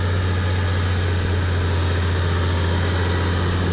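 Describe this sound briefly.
Case IH 1455 XL tractor's six-cylinder turbo diesel running steadily under load while pulling a disc harrow through the soil.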